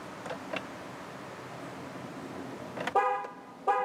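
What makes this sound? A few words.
car horn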